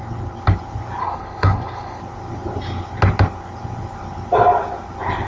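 Computer mouse clicking: four sharp clicks, the last two a quick double-click, as objects are selected and dragged in schematic software, followed by two short soft noises near the end over a low steady hum.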